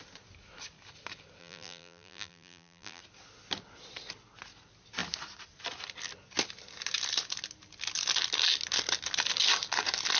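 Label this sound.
card pack wrapper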